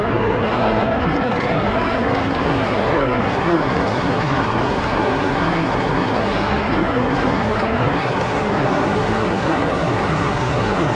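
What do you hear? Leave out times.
Steady, loud rushing noise with no motor tone, picked up by the glider's onboard FPV camera audio in flight.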